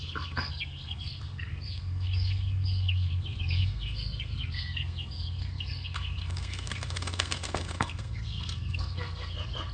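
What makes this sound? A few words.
duckling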